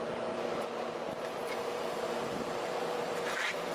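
Rooftop exhaust fan running: a steady hum with a steady mid-pitched tone through it. A short scraping clatter sounds about three and a half seconds in.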